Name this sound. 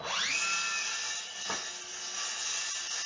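circular saw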